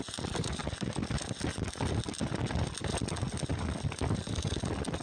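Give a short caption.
Stick (shielded metal arc) welding with a 6013 electrode at about 130 amps.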